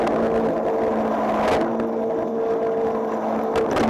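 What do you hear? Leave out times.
Dishwasher wash cycle heard from inside the tub: a loud hiss of water spraying over the racks and the camera, over the steady hum of the wash pump motor.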